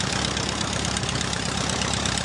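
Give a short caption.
Nieuport World War I biplane's engine idling steadily on the ground, its propeller turning, with an even, unchanging beat.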